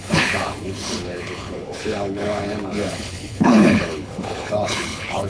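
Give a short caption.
Men shouting and grunting with strain during an arm-wrestling pull, in no clear words.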